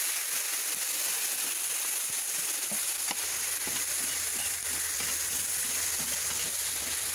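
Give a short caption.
Julienned carrots with beef and onions frying in hot oil in a cast-iron kazan, a steady loud sizzle with fine crackling. This is the carrot-frying stage of the zirvak for plov.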